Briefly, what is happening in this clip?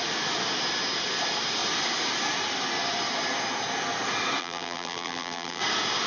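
Automated pallet stacker and warehouse machinery running.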